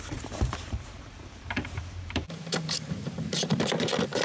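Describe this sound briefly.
Ratchet clicking as 10 mm nuts holding the convertible top frame are run off.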